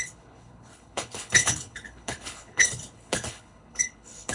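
Boxing gloves punching a hanging heavy bag, about eight irregular hits. Each hit is followed by a short metallic clink from the bag's hanging chain and wall bracket.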